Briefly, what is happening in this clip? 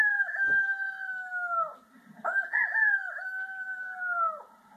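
A man imitating farm animals and birds with his voice, one call after another. It starts with chicken-like clucking and drawn-out crowing calls.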